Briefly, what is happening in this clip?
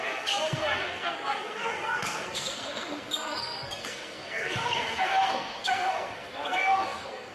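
Basketball bouncing on a hardwood gym floor, sharp thuds scattered among voices and shouts from players and spectators, echoing in a large gym.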